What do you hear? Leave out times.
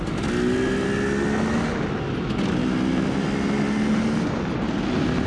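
Dirt bike engine accelerating up through the gears.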